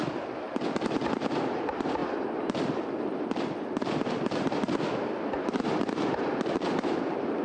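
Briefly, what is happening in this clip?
Fireworks display of aerial shells bursting.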